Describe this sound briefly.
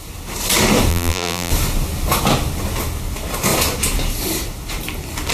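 Rummaging.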